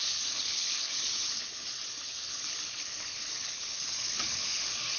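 Steak sizzling in a hot cast iron skillet, a steady hiss.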